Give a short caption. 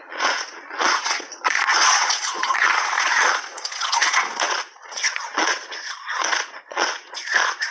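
Close-miked crunching and chewing of shaved ice mixed with milk powder, in quick, irregular crunches.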